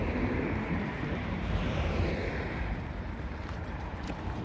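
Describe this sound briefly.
Labored, heavy breathing in long slow swells from a rider pushing a mountain bike up a steep dirt trail, over a low wind rumble on the camera microphone.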